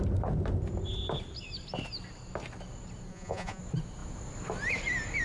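Footsteps on hard ground for the first second or so, then small birds chirping in short, gliding calls over a thin, steady high insect drone.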